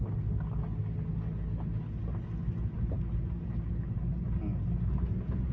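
Car running slowly along a gravel road: a steady low engine hum with tyres rolling on gravel, growing a little louder near the end.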